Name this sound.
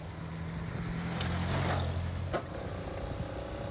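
vehicle engine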